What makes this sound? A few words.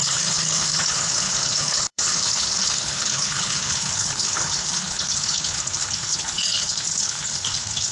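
frying oil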